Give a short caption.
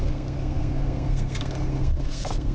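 An engine running steadily at idle, a constant low hum, with scattered clicks and clinks of hand tools being handled.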